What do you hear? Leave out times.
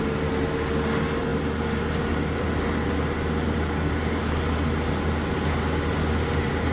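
Steady low drone of a car driving slowly, engine and road noise heard from inside the car.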